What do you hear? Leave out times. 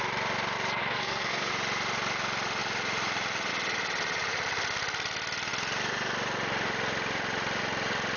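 Craftsman riding lawn mower's single-cylinder engine running steadily on a homemade vapor carburetor fed with heated fuel vapor.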